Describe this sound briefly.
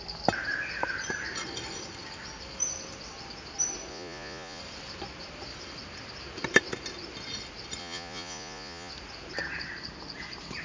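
Cleaver chopping red chillies on a wooden chopping block.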